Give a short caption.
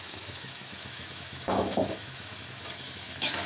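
Slotted metal spatula stirring broccoli and mushrooms into masala in a steel kadhai, over a steady low sizzle of frying.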